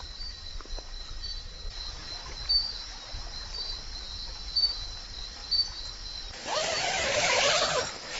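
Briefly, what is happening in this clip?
Night insects droning steadily.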